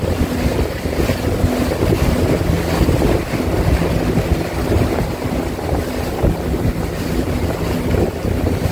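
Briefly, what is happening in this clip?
Motorboat's engine running steadily with a low hum, under rushing wind and water noise and wind buffeting the microphone.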